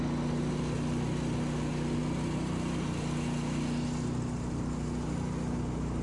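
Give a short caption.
Engine of a homemade karakat, a low-pressure-tyre all-terrain vehicle, running steadily under way, heard from on board.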